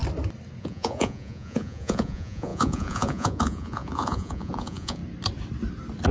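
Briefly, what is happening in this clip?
Gas-pump nozzle handled at a car's fuel filler and the fuel cap screwed back on: a run of sharp plastic clicks and knocks.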